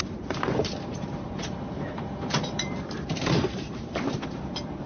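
A brief burst of loud TV-static hiss at the very start, then the low steady background of an airliner cabin with a few scattered clicks and knocks, the loudest about three and a half seconds in.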